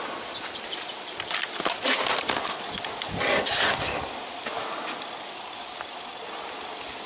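Shashlik on metal skewers sizzling over hot charcoal in a mangal, with a burst of sharp crackles and pops about one and a half seconds in over a faint steady hiss.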